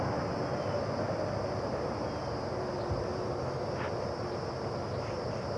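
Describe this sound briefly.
Steady outdoor background: a constant high insect drone over a low rushing hiss.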